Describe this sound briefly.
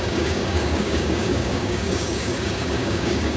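Freight cars of a Union Pacific train (boxcars, tank cars and covered hoppers) rolling past at speed, a steady, loud rumble and clatter of steel wheels on the rail.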